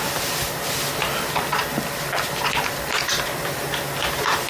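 G-Lab Keyz Iridium keyboard being typed on slowly and unevenly: faint single keystroke clicks, a few a second with gaps between them, and a louder pair of clicks near the end.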